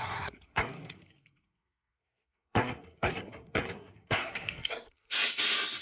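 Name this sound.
power drill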